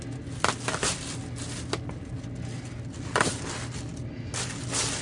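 Plastic bag and damp paper wrapping rustling and crinkling in short, scattered bursts as they are pulled open by hand.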